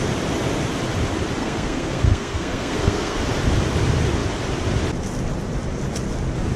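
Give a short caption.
Sea surf washing steadily onto a rocky shore.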